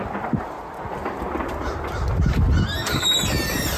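A bird calling outdoors: a few high-pitched cries in the last second, over steady outdoor background noise and a few low thuds.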